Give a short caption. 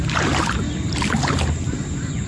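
Shallow water sloshing and splashing in irregular bursts as someone wades through it, over a steady low rumble.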